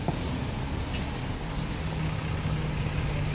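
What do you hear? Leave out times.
Road traffic at a busy roundabout, with a double-decker bus and vans passing close by and an engine humming steadily in the last part.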